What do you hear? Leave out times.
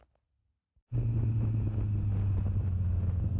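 Ariel Atom 4's turbocharged 2.0-litre Honda four-cylinder engine driving on a race track, heard onboard from the open cockpit under heavy wind rush.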